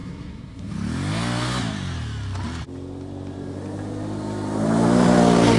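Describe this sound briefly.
ATV engines revving.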